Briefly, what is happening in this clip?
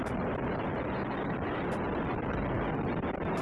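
Steady wind rushing over the microphone while riding an electric motorcycle.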